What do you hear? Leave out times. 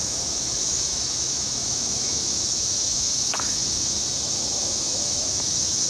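Chorus of Brood XIX periodical cicadas: a steady, continuous high-pitched buzzing drone.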